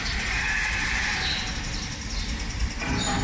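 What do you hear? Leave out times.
CNC wood lathe turning a wooden baluster: the spinning workpiece is cut by the traversing tool, giving a steady rasping, hissing cut over the machine's low hum.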